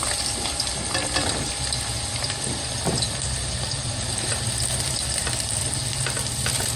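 Sliced bitter gourd (karela) sizzling as it fries in hot oil in a metal karahi, a wooden spoon stirring through it. A steady sizzle with scattered crackles, over a low steady hum.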